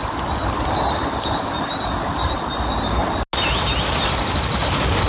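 Chicken, peppers and onions sizzling steadily in a non-stick frying pan over a wood-burning twig stove, with birds chirping in the background. The sound drops out for an instant just past halfway and comes back a little louder and closer.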